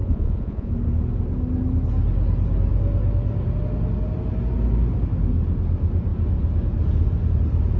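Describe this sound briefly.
Scania K230UB bus heard from inside the cabin while under way.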